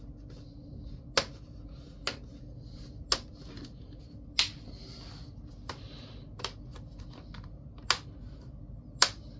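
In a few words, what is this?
laptop handling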